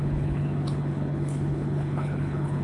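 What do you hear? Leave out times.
A steady low hum runs throughout.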